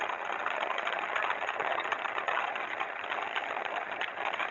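Steady running noise inside a moving Indian Railways sleeper carriage, with light rattles and small clicks and one sharper click about four seconds in.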